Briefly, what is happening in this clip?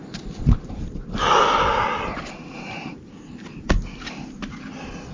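Footsteps on a concrete roof slab, with scattered knocks and rustles from a handheld camera being moved about.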